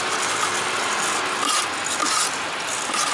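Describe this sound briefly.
A metal spoon stirring rice in water in a stainless steel camping pot, rinsing the rice: repeated clinks and scrapes of the spoon against the pot, with the swish of grains and water.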